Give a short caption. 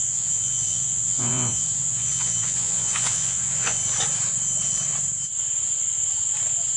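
Insects chirring steadily in several high, continuous tones over a low background hum.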